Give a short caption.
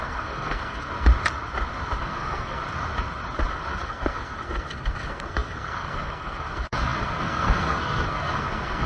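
Wind rushing over the microphone and water hissing past a windsurf board sailing fast through chop, with frequent knocks and thuds as the board slaps the waves. The rush slowly grows louder.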